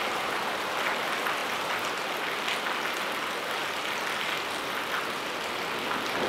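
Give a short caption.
Steady rain falling.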